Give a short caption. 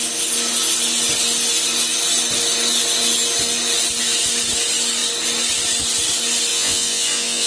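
Power grinder running steadily, its disc working against a workpiece: a constant motor hum under a continuous high grinding hiss.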